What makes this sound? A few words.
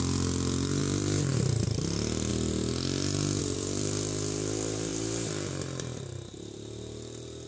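dirt bike engine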